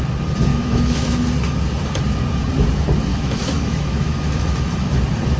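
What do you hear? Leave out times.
Heard from inside an NI Railways Class 3000 (CAF C3K) diesel multiple unit: the train's engine and running gear give a steady low rumble.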